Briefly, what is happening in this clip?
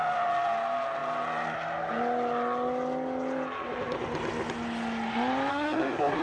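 Sports cars lapping a race circuit one after another, engines revving up and dropping back through gear changes as they go by.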